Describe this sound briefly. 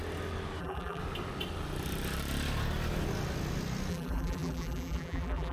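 Street traffic with engines running.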